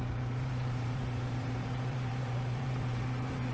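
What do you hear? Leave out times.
Antique tractor's engine running hard at a steady, high throttle while dragging a weight-transfer sled in a tractor pull.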